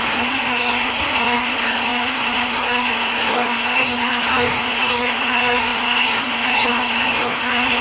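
Electric hand blender running at a steady speed with an even motor hum, beating cream and condensed milk.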